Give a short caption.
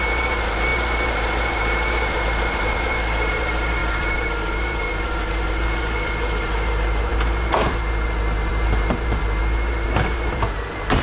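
Fuel dispenser running.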